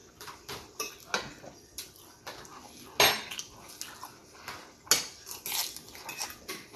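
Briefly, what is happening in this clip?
Metal fork clinking and scraping on a ceramic plate while food is scooped up, in irregular sharp clicks.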